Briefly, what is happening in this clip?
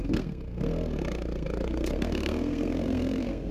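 Dirt bike engine revving up and falling back again and again as it is ridden hard around a muddy motocross track, heard close from a helmet-mounted camera. Several sharp knocks and clattering come from the bike over the bumps.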